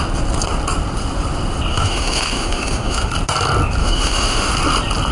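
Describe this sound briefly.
Plastic courier bag crinkling and rustling as it is handled and pulled off a shipping box, in irregular bursts.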